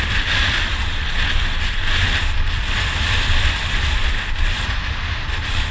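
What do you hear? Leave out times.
Wind buffeting the camera microphone as a bicycle descends at speed.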